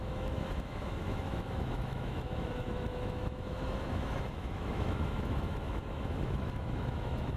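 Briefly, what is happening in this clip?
Motorcycle engine running at riding speed, its pitch rising and falling as the throttle changes through the bends, under a steady rush of wind and road noise on a helmet-mounted microphone.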